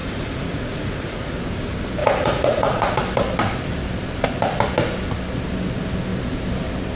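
Sharp knocks on a hard surface: a quick run of about eight, a short pause, then four more, over a steady background hiss.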